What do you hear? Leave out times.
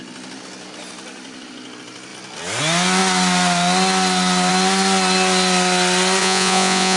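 Chainsaw idling.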